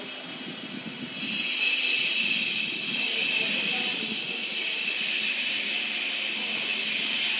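A steady high-pitched hiss sets in sharply about a second in and holds, over faint low background noise.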